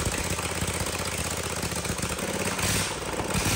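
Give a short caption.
Briggs & Stratton 22 hp V-twin lawn tractor engine running steadily.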